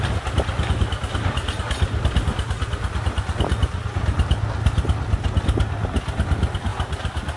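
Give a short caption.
Công nông farm truck's single-cylinder diesel engine chugging steadily as the loaded truck drives ahead on a dirt track.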